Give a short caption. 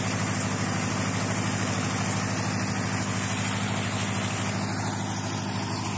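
Engine of a hydraulic auger drilling rig running steadily at constant speed, a loud even drone with no change in pace.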